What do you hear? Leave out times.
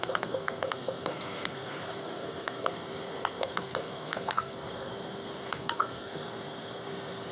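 Sharp clicks of scrolling through the Boxee Box's on-screen menu.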